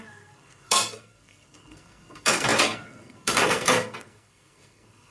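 Stainless steel pots and lids being handled on a table: a sharp metal clank with a short ring about a second in, then two louder metal clatters of about half a second each.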